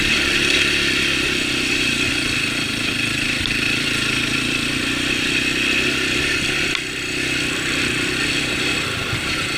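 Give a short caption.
1988 Yamaha Moto-4 225 ATV's single-cylinder four-stroke engine running under way.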